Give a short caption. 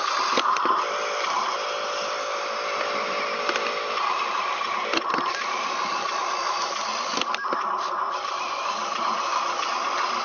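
Electric motor and gears of a Huina radio-controlled construction truck whining steadily at one pitch, with small clicks.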